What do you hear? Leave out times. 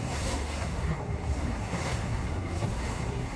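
Wind buffeting the microphone on the open deck of a river cruise boat under way, over a steady rush of water and the boat's running noise.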